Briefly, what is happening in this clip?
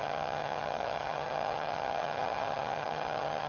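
Hot-air blower of a BK200S BGA rework station running steadily, blowing heated air through its 15×15 top nozzle onto an iPhone 6 board: an even rushing hiss with a faint steady whine.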